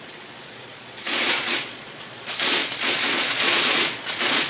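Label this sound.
noise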